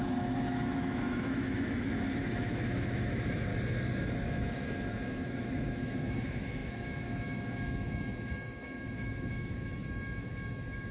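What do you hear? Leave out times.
Heavyweight steel passenger cars rolling past on the rails: a steady rumble of wheels on track.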